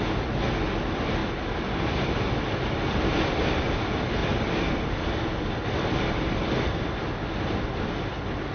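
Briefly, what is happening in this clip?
Wind buffeting the microphone, a low rumble with dense crackling.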